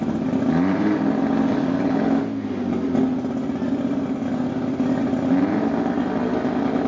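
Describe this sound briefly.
Turbocharged Mazda 13B two-rotor rotary engine in a Datsun drag car running at a steady held speed.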